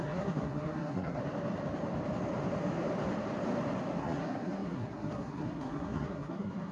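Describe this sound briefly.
Passenger train running along the track, heard from inside the car: a steady rumble of wheels on rails.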